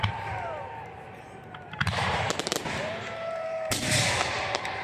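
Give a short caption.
Aerial fireworks barrage: many shells bursting in rapid, overlapping bangs with crackle between them.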